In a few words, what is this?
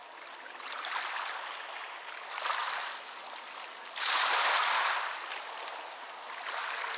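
ocean waves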